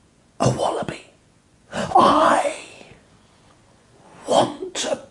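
A man's voice in three short, breathy vocal bursts with silent gaps between: drawn-out, theatrical syllables of a slowly delivered spoken line.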